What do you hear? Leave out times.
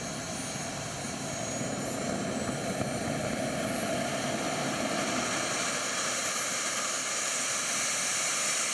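Small gas turbine of a radio-controlled model jet running with a steady high whine.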